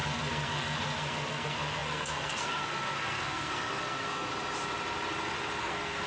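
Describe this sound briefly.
A KME fire engine's diesel engine running as the truck backs into the station bay, growing fainter as it moves away.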